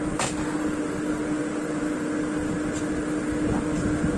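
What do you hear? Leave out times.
Rice vermicelli being stir-fried in a wok: a spatula and chopsticks scrape and toss through the noodles, with a few sharp clicks of the utensil against the pan. Underneath runs a steady mechanical hum with a constant low tone.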